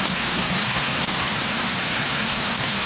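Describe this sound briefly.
Kindling fire of thin dry twigs crackling, with sharp irregular pops and snaps over a steady hiss.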